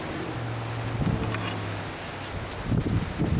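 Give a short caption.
Threaded galvanized steel pipe fittings being unscrewed with a pipe wrench.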